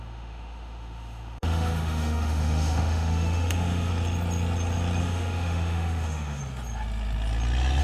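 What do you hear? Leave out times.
Caterpillar D6R XL bulldozer's diesel engine working as the machine clears brush, its pitch rising and falling several times as it revs up and down.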